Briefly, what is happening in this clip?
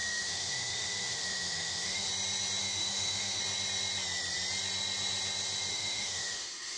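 Small electric motors and coaxial twin rotors of a V-Max HX708 toy RC helicopter running at full throttle while held in the hand: a steady high motor whine with rotor hum.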